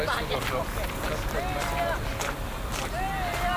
wolfsburg, autostadt, menschen + schaukeln am teich
besucher der autostadt auf schaukeln, absaugegeräusche dr teichanlage, im hintergrund klänge des wasserorchesters
soundmap:
topographic field recordings and social ambiences